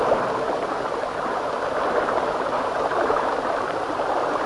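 Steady, even wash of river water around a moored pontoon, with no distinct splashes or clicks.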